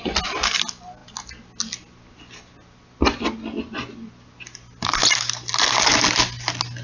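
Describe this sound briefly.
Hockey card packaging being torn open and crinkled by hand.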